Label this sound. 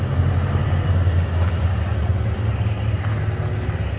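engine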